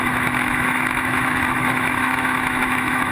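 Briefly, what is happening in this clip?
Electric motor and propeller of a Skywalker FPV plane in flight (Exceed RC Rocket 3015 1200kv brushless motor with a 9x4.5 APC prop), heard from a wing-mounted GoPro with steady wind hiss.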